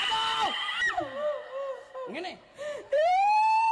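Loud shouted cries through a stage microphone. There is a held cry at the start, then wavering calls, and from about three seconds in a loud yell rises and holds at a high, steady pitch.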